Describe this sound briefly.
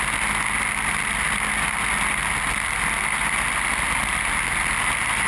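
Onboard sound of a Briggs & Stratton Animal four-stroke racing kart engine running at speed, its pitch shifting only slightly, under a steady rush of wind and road noise on the camera.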